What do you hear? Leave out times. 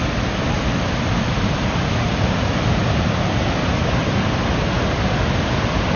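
Steady, loud rush of fast-flowing water.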